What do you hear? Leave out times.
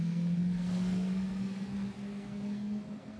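Lamborghini Aventador Roadster's V12 engine idling and revved up several times, its pitch climbing and falling with each rev.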